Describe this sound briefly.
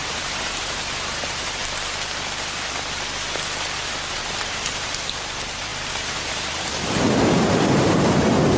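Soft, steady hiss of wind.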